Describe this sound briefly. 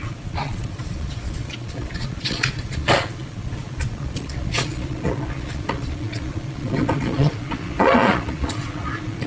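Origami paper being folded and creased by hand on a tabletop: scattered soft crinkles and taps.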